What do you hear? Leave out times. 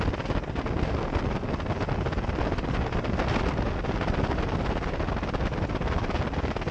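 UH-60 Black Hawk helicopter in flight, heard from its open cabin door: a steady rush of rotor and twin turboshaft engine noise mixed with wind buffeting the microphone.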